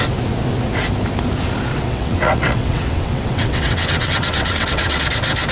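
Felt-tip marker scratching faintly on paper: a few separate strokes, then from about three and a half seconds in a quick run of back-and-forth hatching strokes, several a second, filling in the beak with dark lines.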